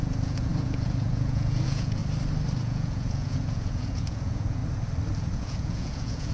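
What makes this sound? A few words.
honeybees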